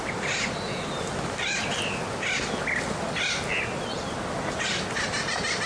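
Wild birds calling in the woods: a run of short, harsh caw-like calls, then a rapid chattering call from about four and a half seconds in.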